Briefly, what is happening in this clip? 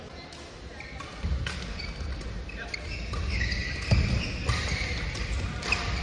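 Badminton rally in a sports hall.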